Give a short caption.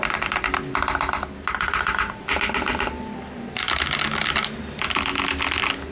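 Typing on a custom 60% keyboard with lubed Gateron Hippo switches, PBT keycaps and a brass plate in a resin case packed with heavily compressed Poly-fil. Quick runs of key clacks come in bursts with short pauses between them. The over-compressed fill removes the case's hollow ping but leaves the sound deadened and lifeless.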